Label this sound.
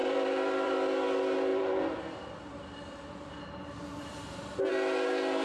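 train horn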